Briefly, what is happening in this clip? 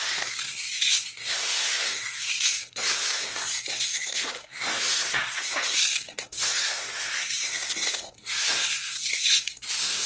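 Roasted peanuts rubbed and squeezed by hand on a woven bamboo sieve: a dense, papery crackling as their skins loosen and come off. It goes in uneven strokes with brief pauses.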